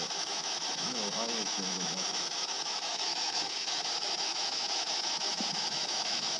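Spirit box radio scanner giving a steady hiss of static, broken by fast, even clicks as it sweeps through the stations.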